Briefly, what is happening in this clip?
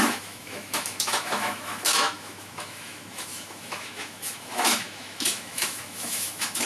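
Large plastic dinosaur toys handled and set down on a table: scattered knocks and clacks.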